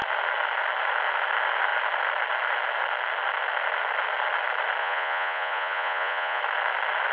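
Steady static hiss, thin and radio-like, with no change throughout.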